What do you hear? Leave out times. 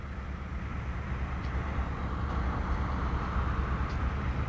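A motor vehicle's engine idling: a steady low rumble that grows gradually louder.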